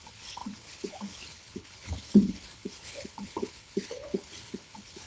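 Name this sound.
dog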